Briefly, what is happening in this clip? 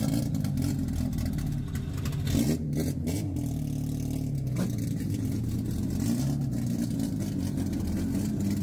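Naturally aspirated drag-racing car engine running loudly at a fairly steady speed, its pitch wavering slightly.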